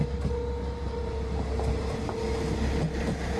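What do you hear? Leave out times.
Diesel railcar rolling into the station close past the listener, its rumble filling the sound.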